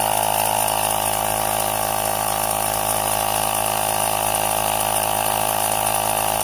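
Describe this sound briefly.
Air pump running steadily with an even mechanical drone, supplying compressed air in place of boiler steam to a cutaway steam locomotive model.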